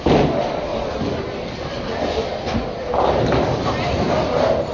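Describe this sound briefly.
Busy bowling alley: background voices over the rumble of balls and pins.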